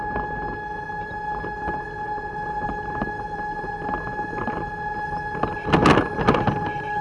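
Fire pumper truck driving, heard from inside the cab: engine and road noise under a steady high whine. Two short, loud hissing bursts come about half a second apart, some six seconds in.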